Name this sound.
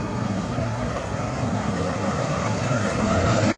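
ambient noise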